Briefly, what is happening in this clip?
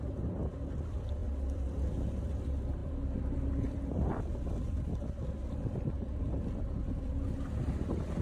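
Steady low rumble of a motorboat under way: engine hum mixed with water rushing past the hull and wind on the microphone.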